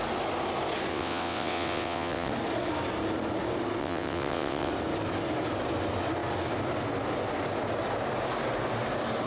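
A pack of dirt late model race cars with GM 602 crate V8 engines running at racing speed, many engines blending into one steady, loud drone.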